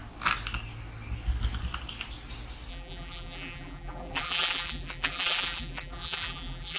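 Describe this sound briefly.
Clay model with a glossy-coated shell being squeezed and torn apart by hand, crackling and crunching in quick sharp bursts.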